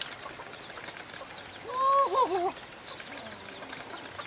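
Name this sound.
chicken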